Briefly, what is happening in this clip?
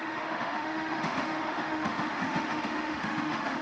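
JR 103-series electric commuter train approaching and passing.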